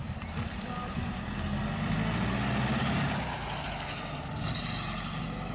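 Classic Porsche 356's air-cooled flat-four engine running as the car drives slowly past and pulls away, its engine note strongest about one and a half to two and a half seconds in.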